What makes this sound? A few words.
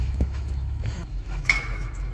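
horse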